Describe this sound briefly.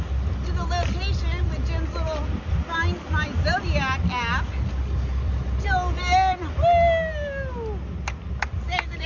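A woman talking over the steady low rumble of a motor yacht under way, its engines and wake running underneath the whole time.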